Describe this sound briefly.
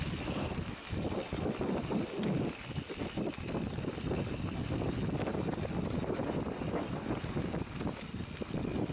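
Mountain bike ridden over a dirt singletrack, picked up close by the rider's camera: a steady rattle of the bike and tyres over the bumpy ground.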